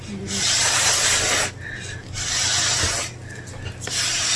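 Breath blown hard through a drinking straw in three puffs of about a second each, with short pauses for air between them: straw blow painting, pushing runny watercolour paint across paper into tree branches.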